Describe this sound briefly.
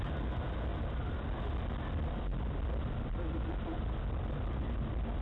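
Loud, steady in-flight cockpit noise of a Eurostar microlight: rushing airflow and wind on the microphone over a low rumble.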